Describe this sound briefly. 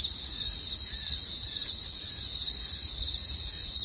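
Steady, unbroken chorus of crickets and other insects in a late-summer field, with a few faint chirps beneath.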